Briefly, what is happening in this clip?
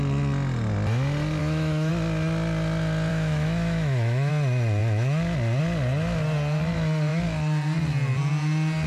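Gas chainsaw cutting into a thick tree trunk at full throttle, its engine pitch wavering and dipping as the chain bites into the wood.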